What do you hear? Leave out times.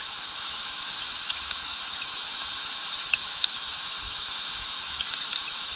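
A small waterfall pouring steadily into a pool, with water splashing in small sharp ticks. A steady buzz of cicadas runs over it.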